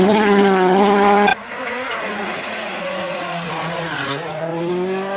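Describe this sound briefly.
Rally cars driven flat out: engine notes rising and falling through gear changes as cars pass. The sound cuts between several cars, one of them heard approaching from afar and growing louder. There is a short stretch of a quieter, steady engine note, and some tyre and gravel noise.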